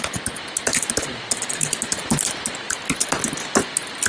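Typing on a computer keyboard: a quick, irregular run of keystrokes with short pauses between bursts.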